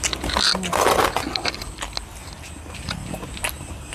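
People eating close to a clip-on microphone: chewing and crunching, with a sharper, louder crunch just under a second in and small clicks of plates and utensils, quieter in the second half.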